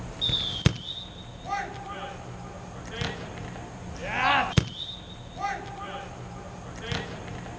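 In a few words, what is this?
soccer ball kick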